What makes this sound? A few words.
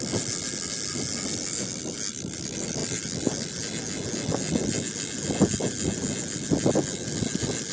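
fishing reel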